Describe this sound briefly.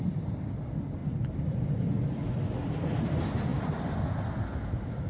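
DB Class 628 diesel multiple unit passing close by and pulling away.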